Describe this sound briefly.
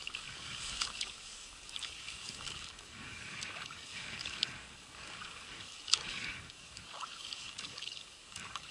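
Inflatable boat being rowed, water splashing and trickling off the oars with small irregular splashes and knocks; no motor.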